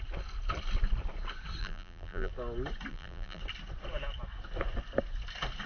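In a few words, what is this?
wind and water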